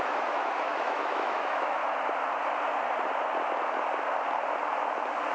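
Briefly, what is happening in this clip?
Steady FM radio static from an amateur radio receiver tuned to the AO-91 satellite downlink. No station is coming through, so the open channel gives only even hiss.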